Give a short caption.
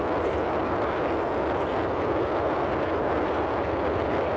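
Car's ventilation fan blowing a steady, even rush of air inside the cabin.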